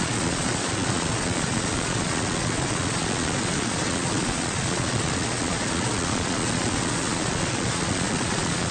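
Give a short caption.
Small waterfall on a rocky stream pouring over boulders into a pool: a steady, even rush of falling water.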